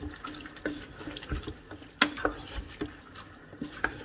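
Plastic spoon stirring chicken pieces, vegetables and stock in an electric pressure cooker's inner pot: wet sloshing and squelching, with irregular knocks of the spoon against the pot.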